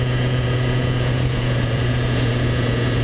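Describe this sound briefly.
Motorcycle engine running at a steady cruising speed, with wind and road noise, heard from on the moving bike.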